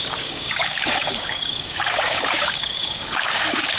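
Footsteps wading through shallow muddy water in a flooded rice paddy, a sloshing splash about every second and a half. A steady high-pitched tone runs behind.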